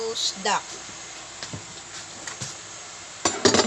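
Kitchen clatter near the end: a quick burst of knocks and rattles as utensils and a metal baking tray are handled on the counter, with a few faint taps before it.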